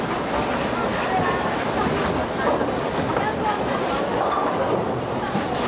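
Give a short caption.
Bowling alley ambience: a steady wash of background voices and lane noise.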